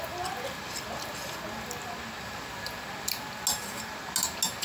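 Chopsticks clicking against a ceramic rice bowl while eating: a handful of sharp, short clicks in the second half.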